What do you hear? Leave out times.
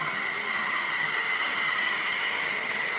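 Model train running on metal track past the microphone, with a steady high whine over running noise from the wheels.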